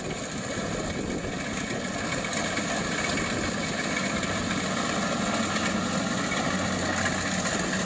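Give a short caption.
Kubota DC-70 Plus rice combine harvester running steadily as it cuts and threshes rice: a loud, even diesel engine hum mixed with the noise of the working machinery.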